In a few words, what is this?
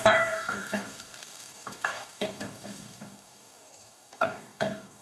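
frying food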